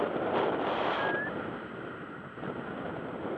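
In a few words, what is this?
wind noise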